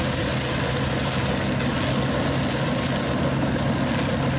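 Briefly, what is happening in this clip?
A KANEKO crawler hammer-knife mower running steadily, its engine and spinning flail rotor making a constant low hum as it drives through and cuts down weeds and brush.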